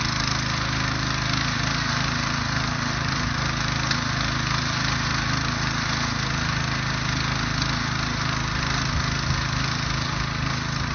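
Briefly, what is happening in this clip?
Ruris DAC 7000 ACC2 petrol rotary tiller running steadily under load as its tines churn dry garden soil.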